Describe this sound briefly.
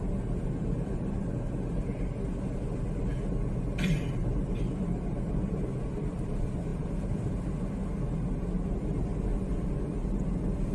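A car interior while driving, with a steady low rumble of engine and road noise.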